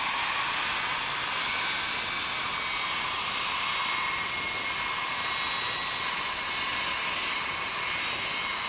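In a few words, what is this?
jet engine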